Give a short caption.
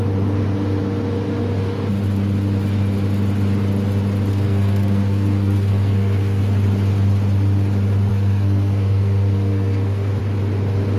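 Heavy sugar-mill machinery giving out a loud, steady, unbroken drone.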